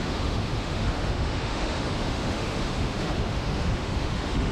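A waterfall about 40 metres high, heard close up as it plunges into its pool: a loud, steady rush of falling water and spray.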